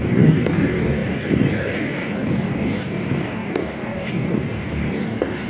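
Tennis rally on a clay court: three sharp pops of ball on racket strings, about one and a half to three seconds apart, over a steady rush of wind.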